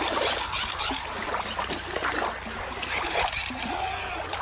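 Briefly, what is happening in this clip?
Shallow water lapping against rock, with water squirted from a squeezed rubber squirt toy spattering onto the surface.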